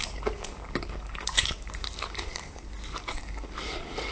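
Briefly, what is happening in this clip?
Close-miked chewing of a mouthful of spicy green papaya salad with rice noodles and shrimp.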